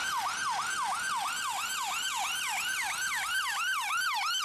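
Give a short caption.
Ambulance sirens on blue-light response.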